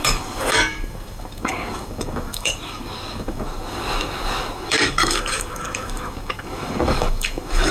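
A metal spoon clinking against a dish a few times while eating, in short sharp knocks, the loudest at the very start, just under half a second in and about four and a half seconds in, some with a brief metallic ring.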